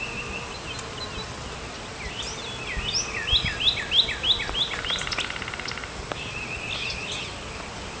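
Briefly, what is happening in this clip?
A songbird singing three phrases, each a quick run of about six downward-slurred whistles, with a softer trill between them.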